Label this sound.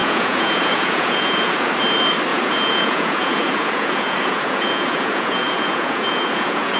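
reversing alarm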